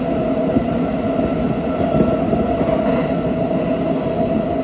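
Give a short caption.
Tokyo Metro 17000 series subway train running at speed through a tunnel, heard from inside the passenger car: a steady, loud running noise of wheels on rail with a few held tones over it.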